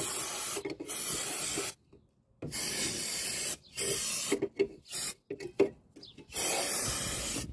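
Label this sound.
aerosol spray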